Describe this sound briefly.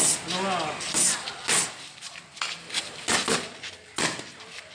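Boxing gloves smacking focus mitts in quick combinations: sharp slaps in irregular runs of two to four, with short gaps between runs.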